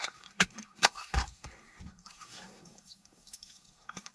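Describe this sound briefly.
Camping gear being handled and unpacked.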